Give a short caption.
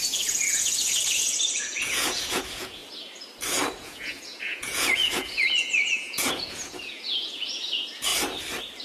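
Small birds chirping steadily in short repeated phrases, with irregular sharp scrapes and crunches of a small trowel digging into damp sand.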